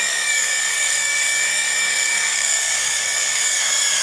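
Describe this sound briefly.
Cordless DeWalt XR impact driver at its top speed, driving a 3/8-inch Spyder Mach Blue Stinger bit through plate steel more than a quarter inch thick.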